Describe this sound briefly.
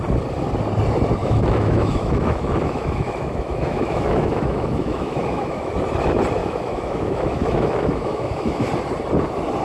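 JR Freight EF210 electric locomotive hauling a long train of Koki container flatcars passing through at speed, a loud rush of motors, wheels and rails.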